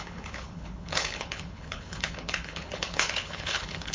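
Small clear plastic bag crinkling and crackling as fingers work it open, the crackles irregular and louder after about a second.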